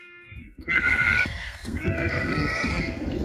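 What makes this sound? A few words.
sheep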